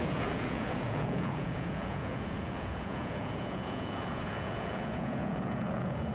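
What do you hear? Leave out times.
Jet roar of a Sukhoi Su-30MKI fighter's twin AL-31FP turbofans during a low-level aerobatic display.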